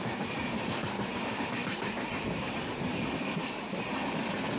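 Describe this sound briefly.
Passenger coaches of an express train running past close by on the adjacent track, a loud rush of wheel and coach noise with wheels clattering over the rail joints in quick, irregular clicks.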